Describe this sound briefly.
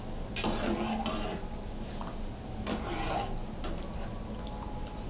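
Metal clinks and scrapes of a perforated strainer ladle against the pot as blanched sea hare (small cuttlefish) is scooped out of boiling water and drained.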